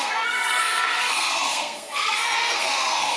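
A classroom of young children calling out loudly together, voices overlapping in rough unison, in phrases broken by a short pause about one and a half seconds in.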